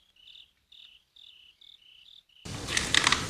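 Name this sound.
insect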